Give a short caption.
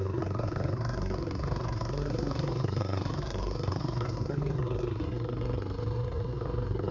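Engine of a motorized outrigger boat (bangka) running steadily while the boat is under way.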